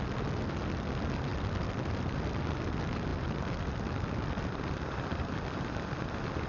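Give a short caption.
S650APM hexacopter's electric motors and propellers whirring steadily, picked up by the small camera riding on the craft.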